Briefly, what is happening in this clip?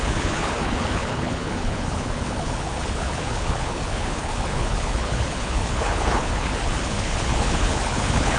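Steady rushing road and wind noise from a moving vehicle.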